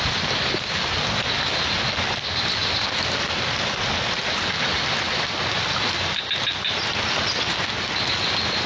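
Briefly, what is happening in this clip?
Steady rain falling on pond water and surrounding foliage.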